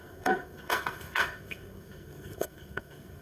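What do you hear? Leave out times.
Sharp plastic clicks and knocks as a small JJRC H12C toy quadcopter is handled.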